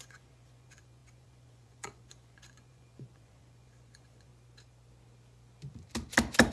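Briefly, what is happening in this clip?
Fork seal driver slid over the motorcycle fork tube and tapped down onto the fork seal and circlip in the fork leg to seat them. The strikes come in four quick bursts of several sharp knocks each, with pauses between the bursts.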